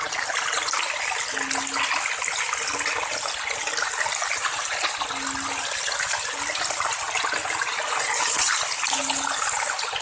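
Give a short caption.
Rainwater running in a steady trickle and flow through wet grass into a muddy channel.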